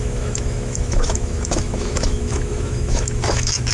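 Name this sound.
fishing reel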